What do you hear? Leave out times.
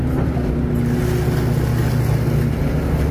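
KATO crawler excavator's diesel engine running steadily, a loud, low, unbroken drone.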